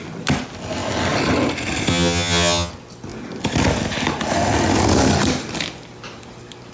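Scissor blade drawn along the taped seam of a cardboard box, slitting the packing tape in two scratchy strokes of about two seconds each. A sharp knock comes about half a second in, and another as the second stroke ends.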